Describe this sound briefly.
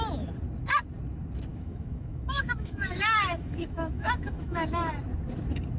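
A dog in a moving car whining in repeated rising-and-falling cries, mixed with many short, sharp yips, over the steady low hum of road noise.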